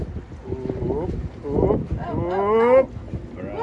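Human voices: short vocal sounds about a second in, then one drawn-out exclamation that rises in pitch and breaks off sharply at about three seconds.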